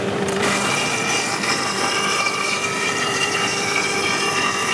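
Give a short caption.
Electric log-rounding machine running, its rotary cutter head shaving bark and wood from a pole as it is fed through: a steady motor hum with whining tones and the rasp of cutting.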